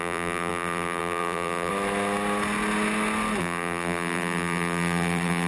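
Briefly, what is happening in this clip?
Racing motorcycle engine heard onboard at full throttle.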